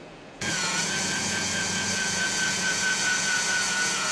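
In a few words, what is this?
power tool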